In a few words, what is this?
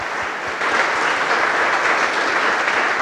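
audience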